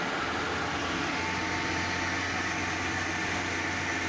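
Steady engine and road noise of a moving vehicle heard from inside the cabin. A low engine hum grows stronger about a second in.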